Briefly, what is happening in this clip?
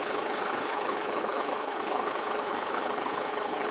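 Coastguard search-and-rescue helicopter flying low overhead.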